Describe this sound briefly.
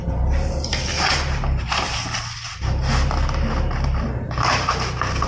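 A sheet of paper being folded and creased by hand.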